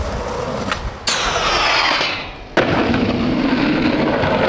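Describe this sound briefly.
Skateboard wheels rolling on asphalt, broken by sharp clacks and slaps of the board.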